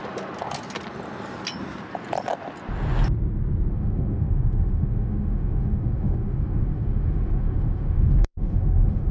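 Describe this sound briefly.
Steady low road and engine rumble inside a car's cabin while driving on a highway.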